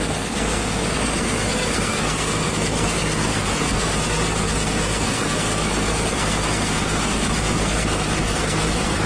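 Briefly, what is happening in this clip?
Ashok Leyland 370 diesel engine idling steadily.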